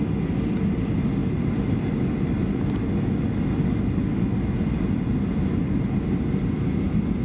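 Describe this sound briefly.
Steady cabin noise inside a Boeing 737-800 on final approach: a low rumble of airflow and its CFM56 engines.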